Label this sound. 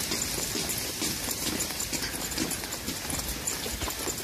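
footsteps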